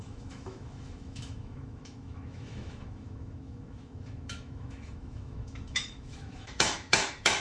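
A hammer tapping on the metal of a Norton Commando 750's cylinder head, after a few seconds of light clicking from hand tools. Near the end come four sharp, loud taps, about three a second, worked around the head to break it loose.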